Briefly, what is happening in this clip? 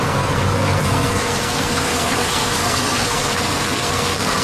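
Battered whole chickens deep-frying in a large cauldron of hot oil: a steady, dense sizzling and bubbling.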